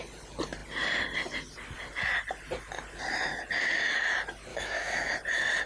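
A man breathing heavily and unevenly close to the microphone: a string of long, noisy breaths, the longest and loudest about two-thirds of the way through.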